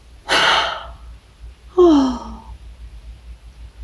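A woman breathes in through her nose, smelling a Scentsy wax melt bar held under it, then lets out a short voiced sigh that falls in pitch.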